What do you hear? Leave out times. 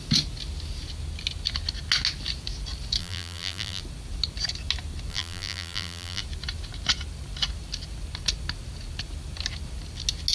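Small hard-plastic clicks and taps at irregular intervals as the snap-together pieces of an SMP GaoKing figure are handled and their joints moved.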